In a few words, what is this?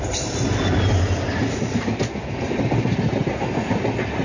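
passenger train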